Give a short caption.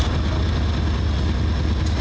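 CSX diesel freight locomotives passing, their engines giving a steady low throbbing rumble.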